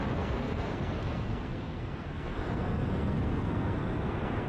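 Ocean surf washing onto a beach, with wind buffeting the microphone.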